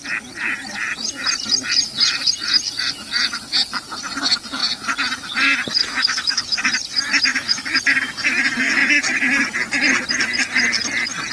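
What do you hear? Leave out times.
Large flock of domestic ducks quacking continuously as they feed, many short calls overlapping into a steady chatter.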